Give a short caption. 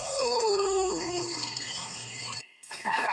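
Spotted hyena whooping.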